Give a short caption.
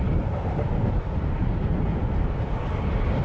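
Bulleid Battle of Britain class Pacific 34067 Tangmere working a train at speed: a steady, heavy exhaust rumble from the steam locomotive.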